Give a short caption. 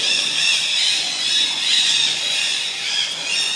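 Two single high chirps.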